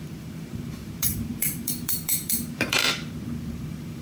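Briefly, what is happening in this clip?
Small metal parts of a disassembled pin-tumbler challenge lock clicking and clinking as they are handled.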